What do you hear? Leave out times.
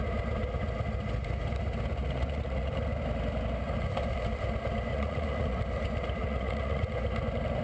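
Harley-Davidson V-twin motorcycle engine running as the bike is ridden along a road, with steady wind noise over the camera's microphone.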